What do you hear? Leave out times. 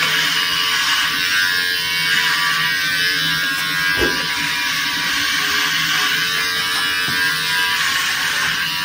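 Electric hair clippers buzzing steadily as they cut hair, with a few faint knocks.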